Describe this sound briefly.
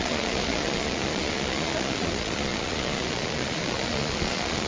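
Waterfall and its whitewater river rushing steadily.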